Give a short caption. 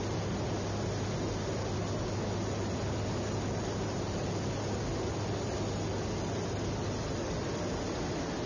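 Turboprop engines and propellers of a KC-130J Hercules tanker droning steadily, heard from inside the aircraft, with a strong low propeller hum over a steady rushing noise.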